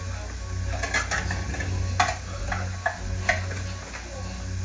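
A cooking utensil stirring in a pan, scraping and tapping against it at irregular intervals, over a faint sizzle of frying food and a steady low hum.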